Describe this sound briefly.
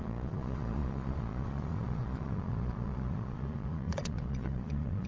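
Car driving, heard from inside the cabin: a steady low engine and road-noise rumble.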